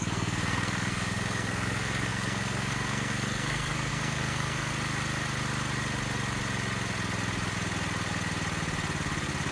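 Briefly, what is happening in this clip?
Small single-cylinder four-stroke engine from a Coleman mini bike running steadily on half choke, which the owner takes as a sign that it runs a little lean.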